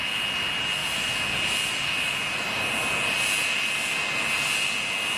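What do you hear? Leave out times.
North American F-86 Sabre jet flying overhead, its jet noise swelling and wavering.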